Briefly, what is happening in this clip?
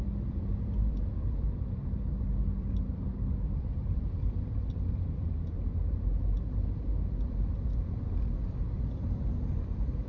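Car driving: a steady low rumble of engine and road noise that stays even throughout.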